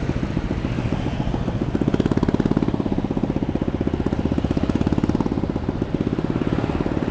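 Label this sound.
scooter engine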